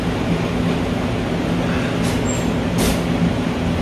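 Steady low hum, with a sharp click about three seconds in and a fainter one just before it, as a plastic omelet maker is handled in the open microwave.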